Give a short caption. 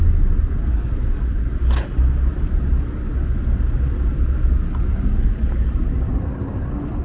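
Road traffic on a busy city street.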